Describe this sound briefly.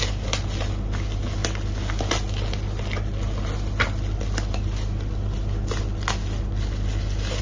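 Thin black plastic courier bag crinkling and crackling in irregular snaps as it is handled and pulled open by hand.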